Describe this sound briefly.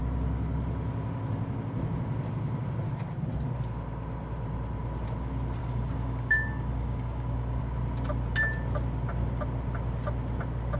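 Truck engine running steadily, heard from inside the cab.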